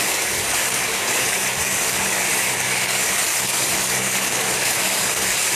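Plastic bags crinkling and rustling as bagged clothes are handled, with a few sharper crackles, over a steady hiss and a faint low hum.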